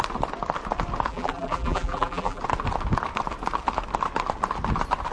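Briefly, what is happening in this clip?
Horses' hooves clip-clopping on a paved road: a quick, busy run of footfalls from the ridden horse and others close by.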